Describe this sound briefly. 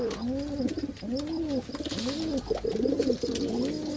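Domestic pigeons cooing.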